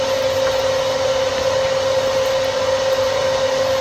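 Steady whir of an electric fan with a constant hum.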